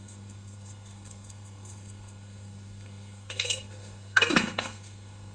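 A spoon clattering and clinking against dishes in two short bursts, about three and a half seconds in and again, louder, about a second later, as it is put down after salting.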